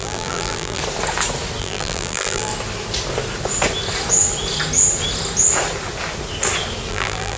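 Outdoor ambience with scattered sharp clicks and knocks, the loudest about two seconds in, and a small bird giving three short high chirps between about four and five seconds in.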